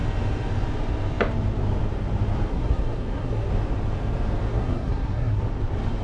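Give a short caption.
In-cabin sound of a Mazda MX-5 race car at racing speed: a steady engine and road drone.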